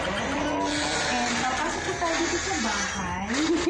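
A person laughing, on and off, over a steady background hiss.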